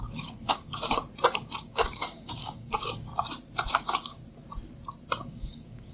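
Paint roller cover being rolled back and forth through paint in a paint tray to load it: a faint sticky rolling sound in repeated short strokes, about two a second.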